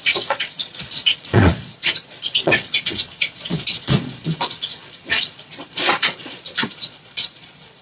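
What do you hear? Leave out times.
Irregular run of sharp clicks and taps from kitchen utensils knocking against dishes, some louder than others.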